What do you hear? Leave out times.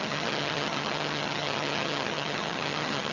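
Steady rushing noise on an airliner's flight deck in cruise.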